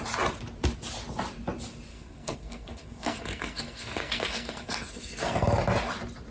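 Pages of a hardcover picture book being handled and turned: soft paper rustling and light clicks, with a louder rustle about five and a half seconds in.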